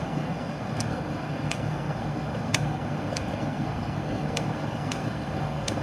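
Kitchen scissors snipping pieces off raw dough: faint sharp clicks as the blades close, about eight at uneven intervals, over a low steady hum.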